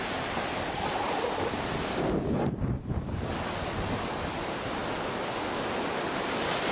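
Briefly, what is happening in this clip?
Ocean surf breaking on a sandy beach: a steady rush of crashing waves and foam, with wind buffeting the microphone.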